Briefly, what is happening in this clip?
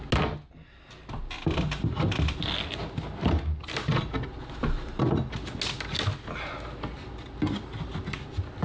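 Knocks, thuds and wood scraping as a pine board is pried off the wall-ceiling joint.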